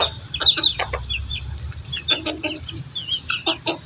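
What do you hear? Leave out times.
Chickens clucking and young chicks peeping while they feed: a steady run of short, high peeps over scattered lower clucks.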